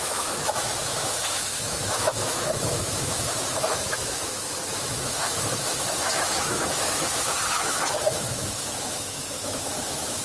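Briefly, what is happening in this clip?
Pressure-washer lance spraying a truck's wheels and bodywork: a continuous hiss of spray splattering off metal and tyres.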